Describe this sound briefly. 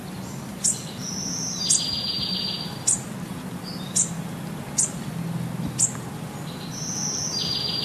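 Birdsong in a repeating pattern.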